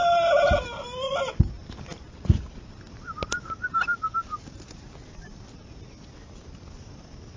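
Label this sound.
rooster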